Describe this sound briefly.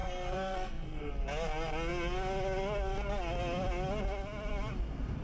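Small two-stroke Jawa 50–class race motorcycle engine running at high revs. Its pitch keeps rising and falling as the throttle is worked.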